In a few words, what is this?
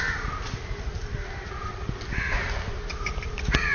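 crow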